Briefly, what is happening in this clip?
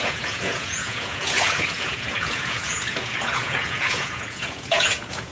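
Water running from a garden hose into an aluminium basin.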